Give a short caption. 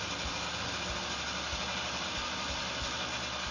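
Yamaha YSR50's small two-stroke single-cylinder engine running.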